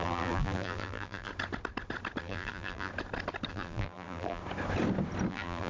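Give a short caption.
Hand tools working broken rock: a rake and a steel shovel scrape over rocky ground while rock fragments clatter, in a quick, uneven run of clicks and knocks.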